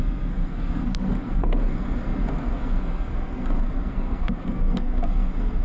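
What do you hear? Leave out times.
Steady wind rumble on a handlebar-mounted GoPro HERO11 Black's microphone as a bicycle rolls along a paved path, with tyre and road noise and scattered light clicks and rattles from the bike.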